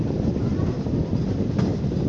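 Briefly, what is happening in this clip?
Vintage passenger train hauled by a Ty42 steam locomotive, heard from the side of a moving coach: a steady rolling rumble of wheels on the track, with irregular sharp clicks and clatter from the rail joints.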